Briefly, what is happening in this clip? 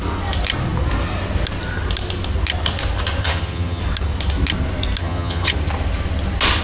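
Typing on a computer keyboard: irregular key clicks.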